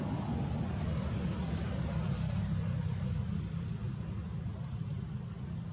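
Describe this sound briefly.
Steady low rumble with an even hiss above it.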